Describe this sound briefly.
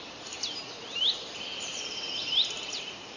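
Small songbirds chirping.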